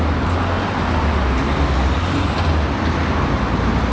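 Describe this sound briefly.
Street traffic with an Alexander Dennis Trident / Enviro 400 double-decker diesel bus moving off and driving away, among passing cars.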